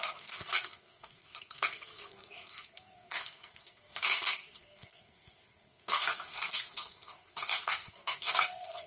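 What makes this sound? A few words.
pots and pans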